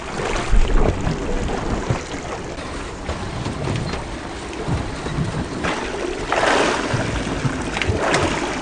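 Wind buffeting the microphone over the sea and the sloshing of water around a drifting boat, with a sharp knock about half a second in and a couple of rushing swells near the end.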